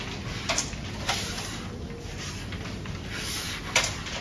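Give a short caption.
Carrom men clicking against each other and sliding across the board as they are gathered and set out in the centre circle; a few sharp clicks.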